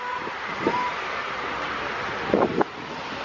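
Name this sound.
ambient noise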